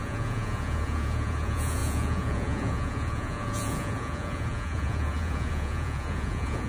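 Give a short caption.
Garbage truck engine running steadily with a deep low rumble.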